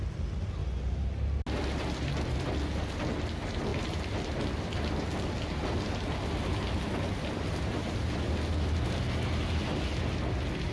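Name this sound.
rain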